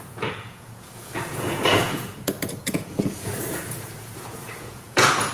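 A workshop drawer sliding and tools clattering as a tool is searched for: scrapes and sharp clicks, with a louder slide near the end.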